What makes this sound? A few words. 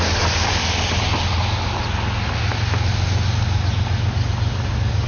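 locomotive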